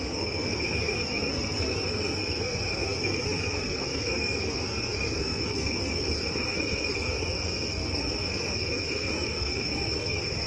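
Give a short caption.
A steady chorus of night insects gives a continuous high, even drone with no breaks, over a low steady background hum.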